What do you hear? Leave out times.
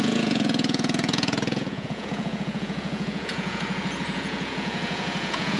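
Caterpillar motor grader's diesel engine running under load close by as it grades the road bed.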